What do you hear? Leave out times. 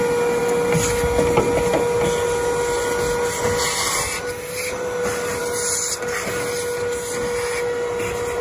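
Canister wet/dry vacuum cleaner running steadily with a constant motor whine.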